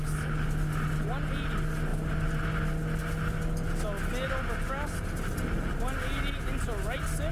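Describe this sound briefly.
Subaru Impreza WRX STI rally car's turbocharged flat-four engine running hard at a steady pitch for most of the stretch.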